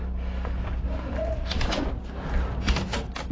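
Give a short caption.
Airsoft guns firing sharp, clicky shots in short rapid strings.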